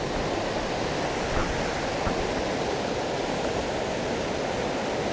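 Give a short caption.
Steady rushing of a mountain waterfall, San Antonio Falls, heard as an even hiss.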